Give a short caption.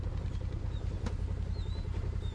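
An engine idling steadily, with a fast, even low pulsing that does not change.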